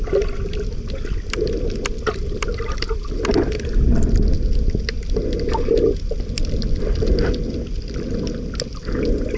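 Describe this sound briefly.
Underwater sound picked up by a camera in its waterproof housing: a muffled low rumble of moving water with many scattered clicks and crackles, swelling louder a few times.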